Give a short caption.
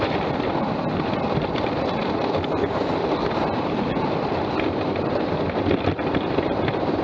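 Steady rush of wind over the microphone mixed with the roar of a downhill board's wheels rolling fast on asphalt, with a few small knocks from bumps in the road.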